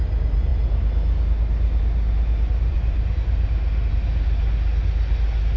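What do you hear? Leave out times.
Diesel-hauled passenger train passing close by: the deep drone of a Class 57 locomotive going past.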